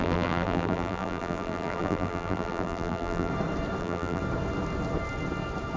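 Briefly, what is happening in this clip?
Steady rain.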